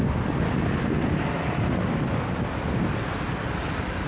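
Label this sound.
traffic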